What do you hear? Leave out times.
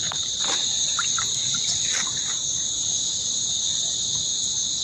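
Night insects, crickets among them, chirring steadily in two high bands, with brief rustles and a few sharp clicks as vegetation is brushed and handled.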